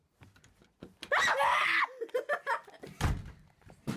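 A loud scream or yell about a second in, lasting under a second, as a prank scare is sprung. Short voice sounds follow, then a dull thump near the three-second mark.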